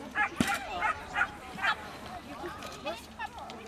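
Small dog barking in several short, sharp yips, with one sharp knock a little under half a second in. Voices can be heard around.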